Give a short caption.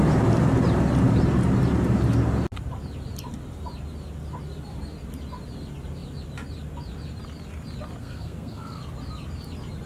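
Chickens in the background.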